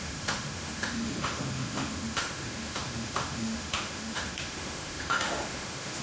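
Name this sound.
juggling balls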